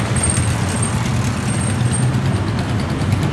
Soundscapes > Urban
JUEGO DE VOCES Y ECO EN EL TUNEL BAJO LA IGLESIA DE LOS DOLORES - TEGUCIGALPA
Voices playing games in a tunnel under the Los Dolores church